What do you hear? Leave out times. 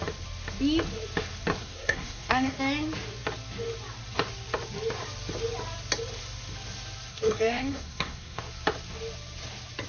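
Wooden spatula stirring and scraping egg and chopped vegetables around a metal frying pan in repeated strokes, with the food sizzling as it fries.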